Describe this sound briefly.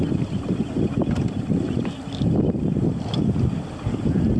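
Wind rumbling on the microphone.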